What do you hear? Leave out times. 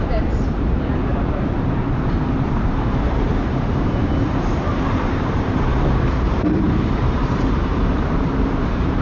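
City street ambience: a steady low hum of traffic.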